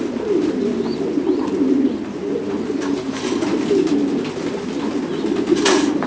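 Flock of caged Titan Thái meat pigeons cooing in a steady low chorus. There is a single sharp clatter of the wire cage near the end.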